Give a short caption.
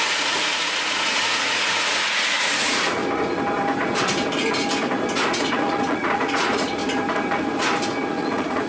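Grain poured from a plastic bucket into a wooden mill hopper: a loud rushing hiss in two pours.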